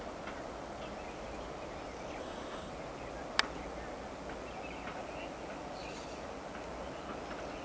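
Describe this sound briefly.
Scattered short bird chirps over a faint steady outdoor background noise, with a few sharp clicks.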